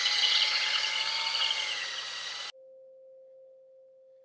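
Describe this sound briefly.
Cordless drill spinning a wooden dowel against sandpaper held around it.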